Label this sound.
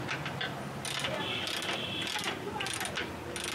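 mechanical clicking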